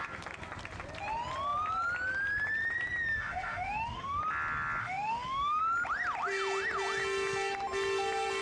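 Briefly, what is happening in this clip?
Fire engine siren sounding close by, switching between long slow rising-and-falling wails and runs of fast yelping sweeps, broken by short steady multi-tone horn blasts.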